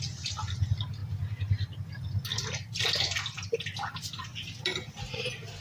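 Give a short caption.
Spoon scraping and clinking in a glass bowl of diced salad as the salad is scooped into a pita pocket: a few short scrapes and sharp clicks over a faint low steady hum.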